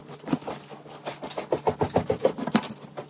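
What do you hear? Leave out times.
Hand screwdriver driving small M3 screws into a stepper motor through a metal mounting plate: irregular light clicks and scrapes of the tip in the screw heads and of metal parts being handled.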